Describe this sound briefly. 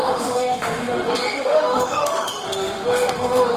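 A basketball bouncing on a sports-hall floor during play, repeated sharp knocks that echo in the large hall, with players calling out over them.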